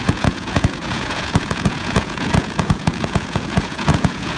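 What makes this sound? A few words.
fireworks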